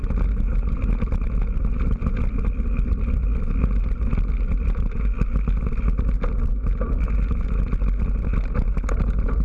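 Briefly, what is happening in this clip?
Mountain bike rolling fast over a gravel and dirt track: a steady, loud rumble of tyres on the ground and wind on the microphone, with no let-up.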